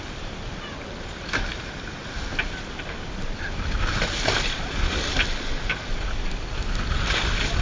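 Water sloshing and lapping against the hull of a small fishing boat, swelling twice, over a low wind rumble on the microphone, with a few light knocks.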